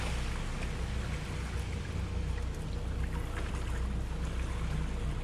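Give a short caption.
Twin Volvo Penta inboard diesel engines of a Princess 45 motor yacht running at low revs during docking manoeuvres, a steady low rumble.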